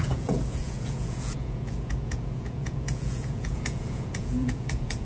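Light clicks and taps of a smartphone and small repair tools being handled, with one louder click about half a second in, over a steady low hum.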